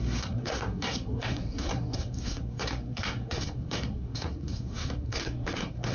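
Tarot cards being shuffled by hand: a quick, irregular run of soft card flicks and slaps, with a faint steady hum beneath.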